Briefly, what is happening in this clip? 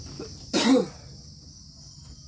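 Steady high-pitched drone of insects from the surrounding rainforest.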